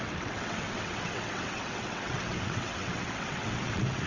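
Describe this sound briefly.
Water rushing steadily from a small concrete spillway into the river, with uneven low rumbles through it.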